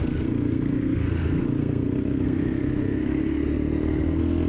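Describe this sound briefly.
Off-road motorcycle engine running steadily on a dirt track, its pitch dipping and picking up again a couple of times.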